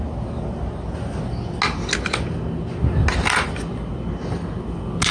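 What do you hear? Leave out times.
Batteries being fitted into a plastic air-conditioner remote control.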